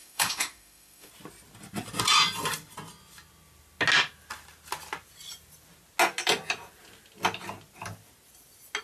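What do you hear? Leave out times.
Steel saw blades, chippers and a wrench clinking and clicking as a stacked dado blade set is fitted onto a table saw's arbor and the arbor nut is tightened. The clinks come at irregular intervals.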